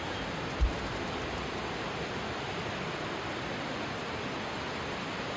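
Steady rush of whitewater river rapids, with one low thump about a second in.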